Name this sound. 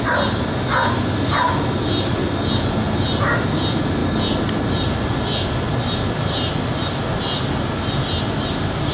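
dog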